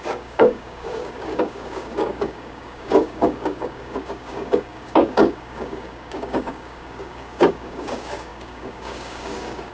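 Irregular knocks, taps and clatters of a thin sheet being handled and fitted into a model ship hull by hand. The loudest are a quick pair of knocks about halfway through and another a couple of seconds later. Near the end comes a longer sliding rub as the piece is pushed into place.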